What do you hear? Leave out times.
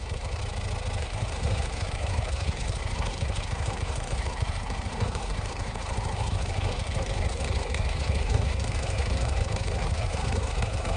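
1978 Fiat 126 650's air-cooled two-cylinder engine idling steadily with its rocker cover off, so the rocker arms and valves are heard working in the open.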